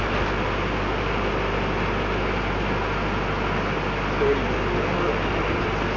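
Steady running drone of an engine-driven welding machine, a constant low hum under an even wash of noise.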